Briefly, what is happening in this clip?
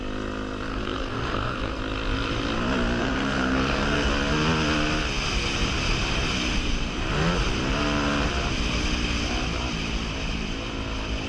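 Dirt bike engine running under way on a gravel trail, its pitch rising and falling again and again as the throttle is opened and eased.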